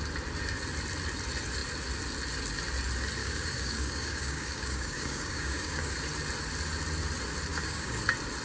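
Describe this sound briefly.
Diced vegetables sizzling steadily in olive oil in a pot while being stirred with a wooden spatula.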